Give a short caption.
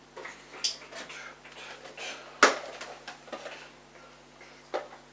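Laundry being loaded into a Bosch Logixx front-loading washing machine: soft rustling of fabric with irregular clicks and knocks against the drum and door.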